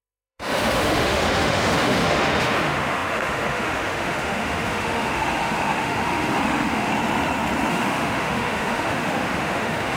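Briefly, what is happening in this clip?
Shallow mountain creek rushing over rocks and small rapids: a steady, even rush of water.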